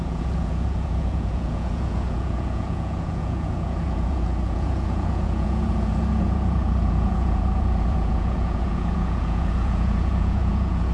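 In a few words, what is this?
boat engine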